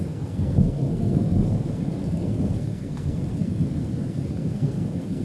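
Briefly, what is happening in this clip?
Thunder rolling in a long, continuous rumble over steady rain.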